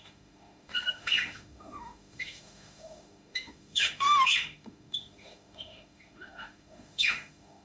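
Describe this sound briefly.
Budgerigar chirping: short, scattered high chirps.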